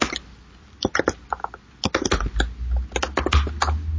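Typing on a computer keyboard: a run of separate keystrokes, sparse in the first two seconds and quicker after, with a low rumble under the second half.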